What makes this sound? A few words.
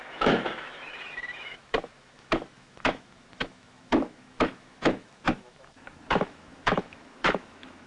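chopping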